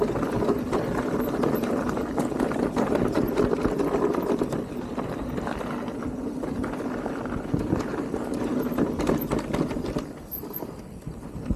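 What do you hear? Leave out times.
Electric mountain bike ridden down a dirt trail: a continuous rapid clatter of tyres, chain and frame over roots and bumps.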